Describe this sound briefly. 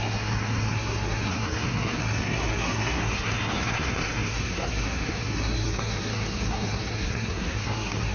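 Steady splashing and rushing of water from a large city fountain, with a constant low hum underneath.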